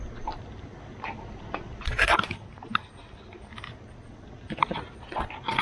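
Irregular crunching and crackling of dry straw and twigs underfoot and under the tyres as a bicycle is walked along a dirt path.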